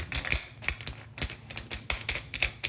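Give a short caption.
Small metal clicks and clinks as a CO2 charger cartridge is handled and fitted into the holder of a stainless-steel cream siphon.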